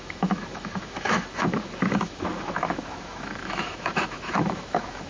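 Cardboard packaging being worked and slid off a hard plastic chainsaw case: irregular scraping, rustling and tapping, with sharper knocks about one and a half seconds in and about four and a half seconds in.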